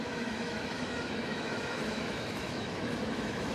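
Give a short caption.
Freight train of steel coil cars rolling past.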